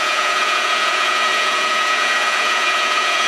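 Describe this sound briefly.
Converted CNC bench lathe running a turning program.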